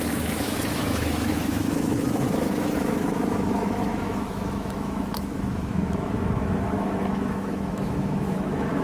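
An engine running steadily, a bit louder in the first few seconds, with one sharp click about five seconds in.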